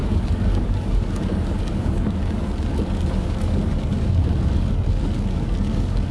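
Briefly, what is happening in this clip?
A car driving in the rain, heard from inside the cabin: a steady low engine and road drone, with the hiss of tyres on the wet road and rain on the car.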